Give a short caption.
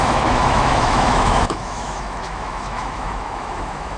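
Cordless drill running under load, its bit boring through a rusted metal lawnmower bracket backed by a wooden block, to take a 5 mm bolt.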